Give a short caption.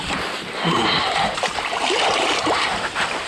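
Small waves lapping and splashing against the hull of a bass boat, in irregular surges.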